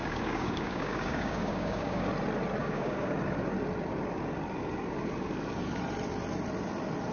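An old tractor's engine running steadily, together with the pump it drives under the water tanker, which pushes water out in a strong pressure jet.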